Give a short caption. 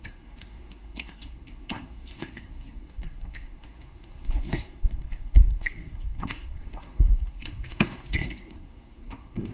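European goldfinch bathing in a shallow metal dish of water.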